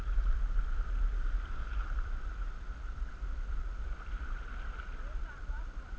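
Steady low rumble of wind on the microphone over the wash of river water around a moving canoe, with a thin high tone held steady underneath.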